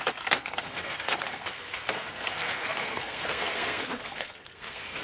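Tissue paper and a brown kraft paper bag crinkling and rustling as they are unwrapped by hand, with a dense crackle and a brief lull about four and a half seconds in.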